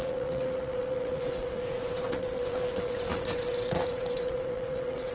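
A steady, pure whistle-like tone, with a few faint clicks partway through.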